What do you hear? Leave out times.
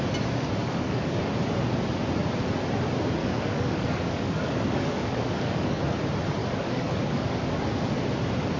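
Steady background noise of an indoor sports hall: an even hiss with no distinct clicks, calls or other events.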